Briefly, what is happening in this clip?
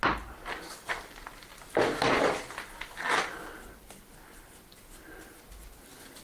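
A rubble stone being tapped into its mortar bed with a trowel.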